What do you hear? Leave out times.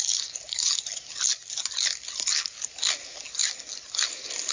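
Someone munching popcorn.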